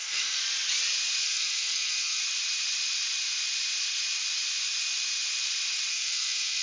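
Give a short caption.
Corded electric drill running as its bit bores holes through the thin wall of a clear plastic specimen container.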